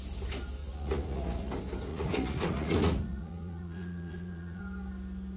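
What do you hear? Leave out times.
Train's double sliding doors closing, hissing while they move.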